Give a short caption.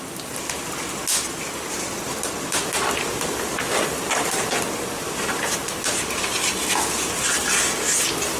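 Small, newly lit kindling fire of birch bark, cardboard, dried grass and wood shavings crackling, with irregular sharp pops over a faint hiss as it catches.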